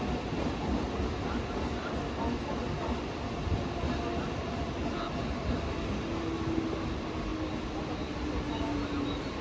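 Western Railway suburban electric local train running along the platform: a steady rumble of wheels and motors, with a low whine that drifts slightly down in pitch over the last three seconds.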